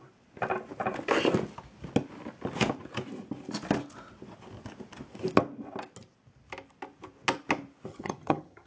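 A hard clear plastic display case and its cardboard box being handled: irregular plastic clicks, taps and rustling as the case is lifted out and turned over in the hands.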